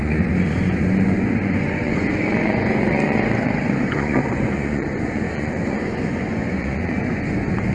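Fire engine's engine running steadily, a loud, even low drone.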